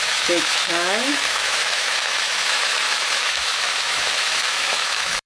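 Snow peas, bell pepper and bok choy frying in hot oil in a pot: a steady sizzling hiss that cuts out for a moment near the end.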